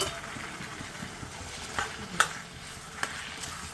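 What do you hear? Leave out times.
Metal spatula stirring crumbled paneer into sizzling masala gravy in a kadhai. A steady sizzle runs under about five sharp clinks of the spatula against the pan.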